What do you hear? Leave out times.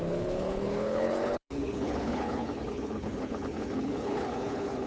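MotoGP four-stroke racing motorcycle engines in edited clips. First an engine whose revs swing up and down.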